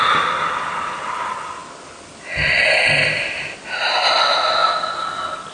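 A woman in early labour breathing deeply and audibly: three long breaths, each lasting one to two seconds, with short pauses between them.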